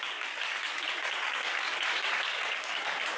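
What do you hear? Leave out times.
Audience applauding, many hands clapping at once with some single claps standing out.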